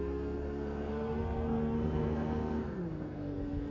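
Mariner outboard jet motor running under way at a steady engine note, then dropping in pitch about three seconds in as it eases off.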